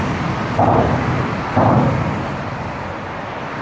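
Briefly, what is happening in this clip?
Cars driving over a bridge expansion joint, heard from under the deck: each crossing is a sharp thump, often two in quick succession as the front and rear wheels drop into the joint's gap, about a dozen in all over a steady traffic rumble.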